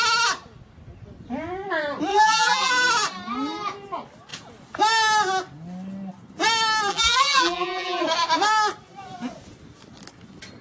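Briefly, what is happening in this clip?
Goats bleating again and again.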